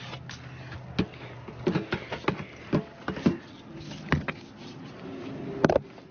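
Rummaging through a dumpster: irregular knocks, clatters and rustles as a plastic storage box, cardboard boxes and trash bags are shifted about, with one sharp knock near the end. A low steady hum runs underneath.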